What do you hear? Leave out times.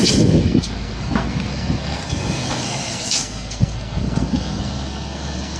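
Diesel engine of a 10-wheeler flatbed truck running under the load of a tracked excavator as it crawls along a rough dirt track.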